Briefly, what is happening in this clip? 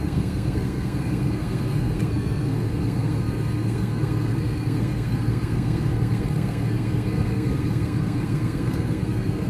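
Steady low drone inside the cabin of an Airbus A350-900 climbing out after takeoff: the noise of its Rolls-Royce Trent XWB engines and the airflow, with faint steady tones above it.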